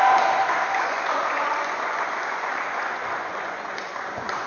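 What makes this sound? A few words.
crowd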